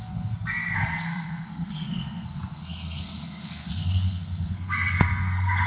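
Outdoor ambience of scattered bird chirps, with two longer animal calls of about a second each, one early and one near the end, over a faint steady low hum.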